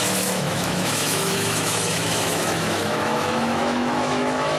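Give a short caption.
Several stock car engines running hard around a paved short oval track, their pitches rising and falling as they lap.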